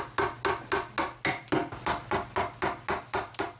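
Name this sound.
hand saw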